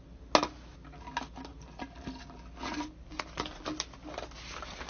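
Hands handling the plastic bottle and cap of a Hidrate Spark 2.0 smart water bottle: a sharp knock about half a second in, then scattered light clicks and rustles.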